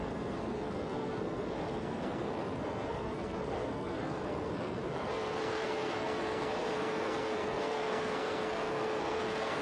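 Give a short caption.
Sportbike engine held at high, steady revs under heavy wind noise at very high speed.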